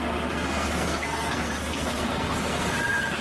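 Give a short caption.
A High Speed Train with Class 43 diesel power cars pulling out.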